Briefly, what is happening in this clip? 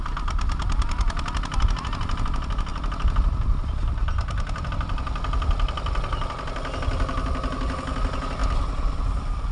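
Single-cylinder diesel engine of a two-wheel walking tractor running steadily under load with a fast, even knock, its wheels clogged with mud and straw.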